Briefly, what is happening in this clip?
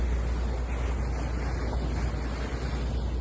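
Water rushing and splashing along the hull of a moving yacht, with wind buffeting the microphone as a steady low rumble.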